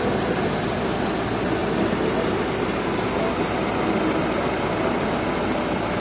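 Mobile diesel dispenser's pump running steadily while diesel flows from the nozzle into a metal measuring can during a 5-litre calibration fill.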